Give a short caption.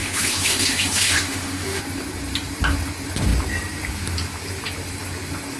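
Corn pakoras deep-frying in hot oil in a steel pan: a steady sizzle.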